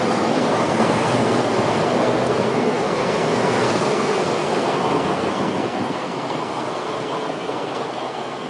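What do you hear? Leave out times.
DR class 118 diesel-hydraulic locomotive 118 552-9 running in with its train.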